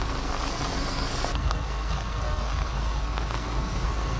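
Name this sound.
rain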